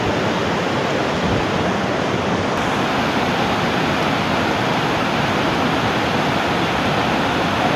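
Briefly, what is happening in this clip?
Steady rushing of river water pouring over a small concrete weir into the pool below.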